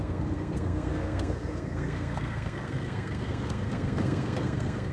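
A tricycle's motorcycle engine running steadily under way, with a continuous low rumble and road noise from a gravel road.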